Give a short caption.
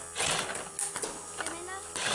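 Table-tennis rally against a ball-feeding robot.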